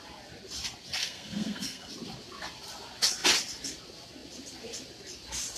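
Background hubbub at an airport security checkpoint: faint distant voices and a few sharp clacks, the loudest about three seconds in.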